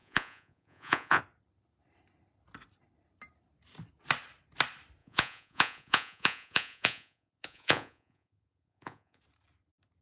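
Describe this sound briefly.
Kitchen knife cutting through cantaloupe and striking a wooden cutting board: a few separate cuts.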